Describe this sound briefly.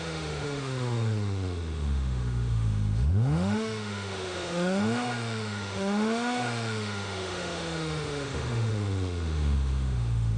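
2005 Hyundai Tiburon GT's 2.7-litre V6 through a Borla cat-back exhaust, revved repeatedly while standing, the engine not yet fully warm.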